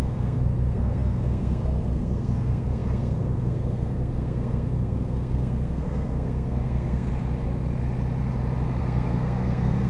Le Pecq, France - Train
A train is driving on the bridge and an industrial boat is passing by on the Seine river.